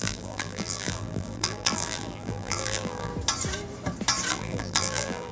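Metal spoon and fork stirring broccoli in a stainless steel bowl, with repeated clinks and scrapes of the utensils against the bowl.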